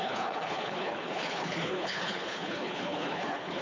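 Busy weight-room ambience: indistinct background voices with a few metallic clinks of weights.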